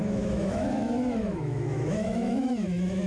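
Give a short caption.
FPV racing quadcopter's motors whining, heard from the onboard camera.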